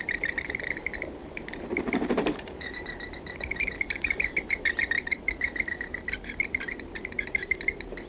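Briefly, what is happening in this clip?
Recorded wildlife call.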